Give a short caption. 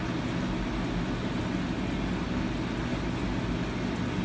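Steady background noise: a low rumble and hum with an even hiss above it, and no distinct events.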